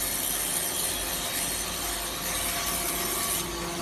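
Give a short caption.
A hydraulic scrap-metal-chip briquetting machine and its chip conveyor running steadily. There is a constant scraping, rattling noise of metal shavings and machinery under a steady hum.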